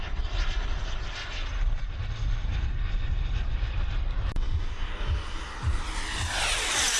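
Xicoy 132 model jet turbine of an RC F-35 in flight, a steady jet whine and hiss. It grows louder and sweeps down in pitch about six and a half seconds in as the jet passes.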